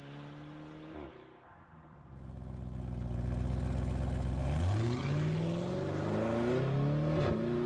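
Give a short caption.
Lamborghini Urus twin-turbo V8 on its stock exhaust in Corsa mode, revved in a series of quick throttle blips with sharp crackles between them.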